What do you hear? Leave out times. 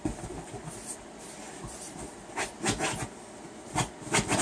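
Boston Terrier puppy digging at a blanket and couch cushion: bouts of rapid paw scratching and rustling fabric that start and stop irregularly.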